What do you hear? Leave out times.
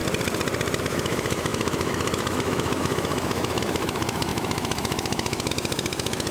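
Small engine-driven rice thresher running steadily, its engine and threshing drum making a continuous rattling machine noise.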